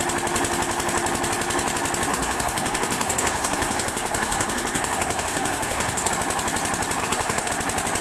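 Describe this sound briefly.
Single-cylinder 8 hp diesel water-pump engine running steadily with a rapid, even chug, while water gushes from the pump's outlet pipe and splashes into the tank below.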